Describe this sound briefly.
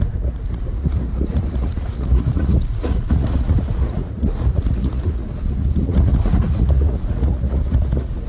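Wind buffeting the microphone of a fast-moving toboggan on a snow run, over the hiss and scrape of its metal runners on packed snow, with scattered knocks from bumps in the track.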